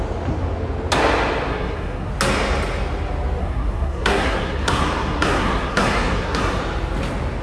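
A series of sharp knocks, about eight in irregular succession, each trailing off in an echo, over a steady low hum.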